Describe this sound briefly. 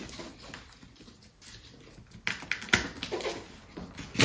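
Scissors slitting packing tape along a cardboard box, with irregular snips, scrapes and rustles of cardboard.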